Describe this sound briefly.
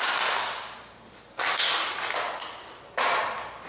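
Tools and metal hardware being handled and rummaged through while swapping to an alligator-clip wall anchor: several separate clinks and rattles, each starting suddenly and trailing off.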